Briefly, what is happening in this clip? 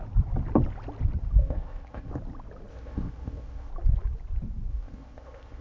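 Kayak paddling on a river: irregular paddle splashes and water knocking against the hull of a folding plastic kayak, over a low, gusty rumble of wind on the microphone.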